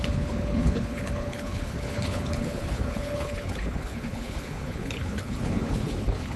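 Wind buffeting the microphone over the low rumble of a motorboat, with a steady hum that stops a little past halfway.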